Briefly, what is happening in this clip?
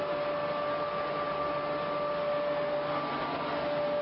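Sawdust rotary dryer plant running: electric drive motors, fan and turning drum make a steady mechanical noise with a constant whine over it.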